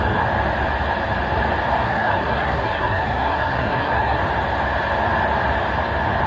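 Steady rolling noise of an express passenger train's wheels on the rails, heard from the back of its last carriage: an even rumble and hiss with no separate rail-joint clicks.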